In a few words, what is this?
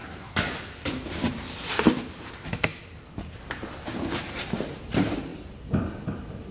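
funnel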